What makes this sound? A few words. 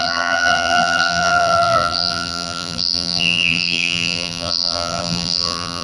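rooster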